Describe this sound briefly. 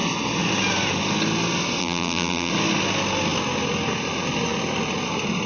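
Massey Ferguson 241 DI tractor's three-cylinder diesel engine running under load as it hauls a trailer heaped with soil through soft, muddy ground.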